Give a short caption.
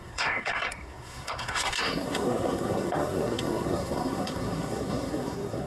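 Portable gas stove and metal pan clanking and clinking as they are set down and the pan placed on the grate.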